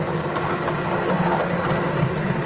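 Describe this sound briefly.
Model two-car electric multiple unit running along layout track: a steady running hum and rumble from the motor and wheels.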